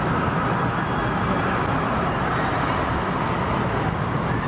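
Steady background noise of an indoor amusement park hall, with a steel roller coaster train rolling along its track.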